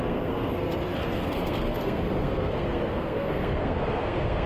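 Steady rushing noise of wind buffeting the microphone, with sea surf behind it.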